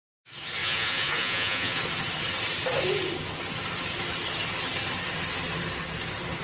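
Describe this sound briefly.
A tortilla frying in oil and birria consommé in a nonstick pan.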